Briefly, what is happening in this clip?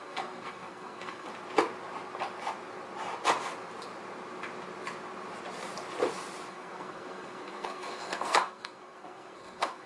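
Scissors cutting through the packing tape on a cardboard shipping box: irregular scrapes, snips and taps of the blade against tape and cardboard.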